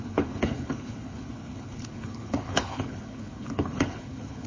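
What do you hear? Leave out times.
A pot of thick oha soup boiling, a steady low bubbling broken by irregular sharp pops and clicks.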